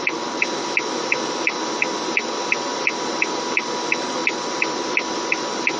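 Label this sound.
turn signal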